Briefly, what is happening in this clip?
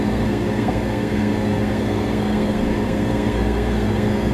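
A steady low hum over a constant hiss: background room tone from a running fan or appliance.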